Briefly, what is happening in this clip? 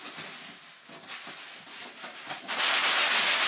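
Rubber balloon rubbing and scraping close to the microphone.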